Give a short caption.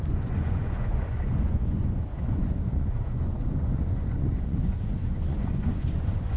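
Wind buffeting a skier's camera microphone during a downhill run, a steady low rumble, with the skis sliding over groomed snow beneath it.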